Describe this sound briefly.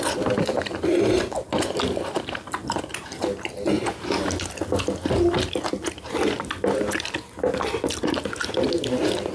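Close-miked chewing and wet mouth clicks of a person eating rice and curry by hand, with irregular clicks throughout.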